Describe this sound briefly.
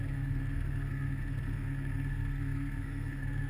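Helicopter in flight: a steady drone of rotor and turbine engine, with a constant high whine over it.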